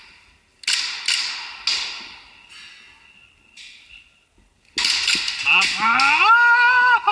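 Airsoft pistol shots: three sharp reports echoing in a large hall, about a second apart. About four and a half seconds in, a few quick clacks are followed by a long, loud drawn-out shout. The shout rises in pitch, is held for about two seconds, then breaks into short cries.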